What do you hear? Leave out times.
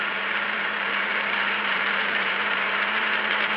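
Multicopter drone's electric motors and propellers whirring steadily, heard close from the onboard camera.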